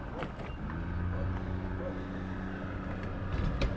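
An engine running steadily with a low hum, and a few sharp clicks or knocks over it.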